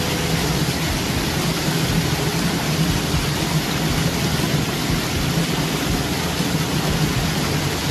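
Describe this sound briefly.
A steady, loud rushing noise with a low hum underneath, with no distinct strokes or calls.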